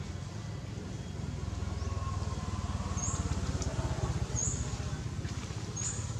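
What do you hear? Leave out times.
A baby monkey squeaking.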